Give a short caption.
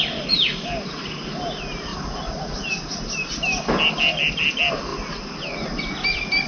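Wild birds calling around a feeding table: scattered chirps and several quick trilled runs of repeated notes, over a steady high insect hum.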